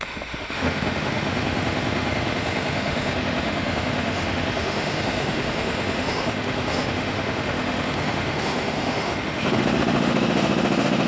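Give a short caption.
A short hiss of aerosol starting fluid sprayed into the intake.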